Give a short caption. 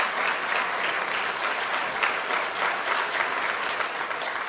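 Large seated audience applauding, many hands clapping together.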